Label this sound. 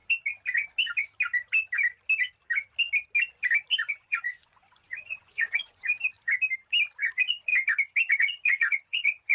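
bulbul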